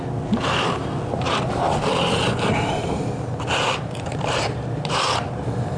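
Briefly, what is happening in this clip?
Rubber grout float scraping and pressing runny grout into the joints of brick-veneer pavers: faint, irregular scrapes and rubs.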